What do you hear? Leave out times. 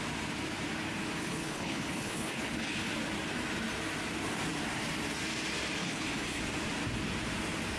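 Steady machine hum of workshop machinery.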